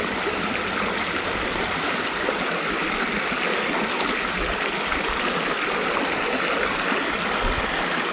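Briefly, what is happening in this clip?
Small shallow stream running steadily, a continuous flowing-water sound.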